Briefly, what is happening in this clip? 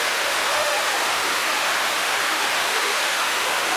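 A tall indoor waterfall: a curtain of water pouring down a multi-storey wall, giving a steady, even rush.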